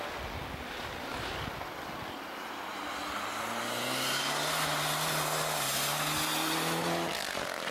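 Rally car engine at full throttle as the car approaches, its note rising steadily and growing louder for several seconds. About seven seconds in the note breaks off sharply with a short rush of noise as the car goes by, then carries on at a lower pitch.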